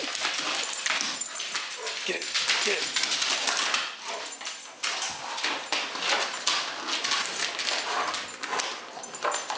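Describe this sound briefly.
A Rottweiler tearing at and chewing up a plastic frisbee, with irregular bursts of scuffling and chewing noise and dog vocalisations.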